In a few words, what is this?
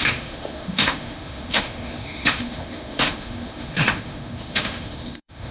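tool strikes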